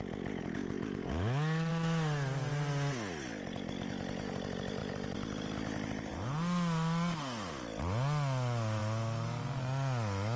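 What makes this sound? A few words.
chainsaw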